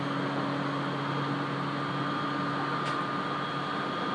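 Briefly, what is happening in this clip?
Cabin noise of an Aoimori Railway 701 series electric train running at speed: a steady rumble of wheels on rail with a few steady humming tones from the electric drive.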